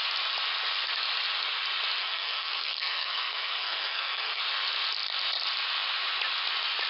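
VLF natural radio from a very-low-frequency receiver: a faint steady hiss of static broken by scattered sharp clicks and crackles of sferics, the radio pulses from distant lightning. The loudest is a close pair of crackles a little past halfway.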